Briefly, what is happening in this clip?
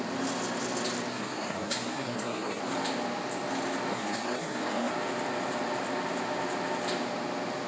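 Giddings & Lewis vertical turret lathe running with a steady mechanical hum made of several constant tones, broken by a few sharp clicks.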